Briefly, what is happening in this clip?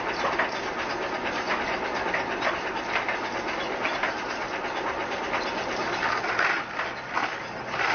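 Steel chain rattling and clinking as it is handled in and out of liquid, with water splashing and pouring off it, over a low steady hum.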